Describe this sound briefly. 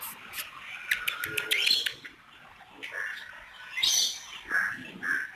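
Aviary birds chirping and squawking.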